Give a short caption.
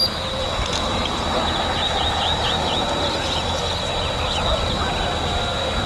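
Dog whistle blown in steady, single-pitched blasts.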